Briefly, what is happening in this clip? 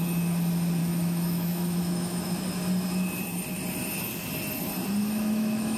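Jet airliners on the apron giving a steady, loud whine made of several held tones over a rushing noise.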